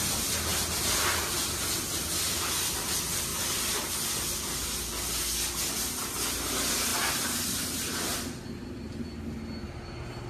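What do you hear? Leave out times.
Wheel balancing machine spinning a Toyota Fortuner wheel to measure its imbalance.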